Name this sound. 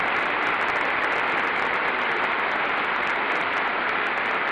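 applause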